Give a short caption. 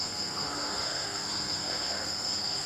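Night insects trilling.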